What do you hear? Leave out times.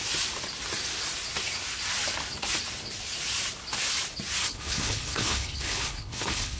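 Scattered knocks, clicks and scrapes of hand building work.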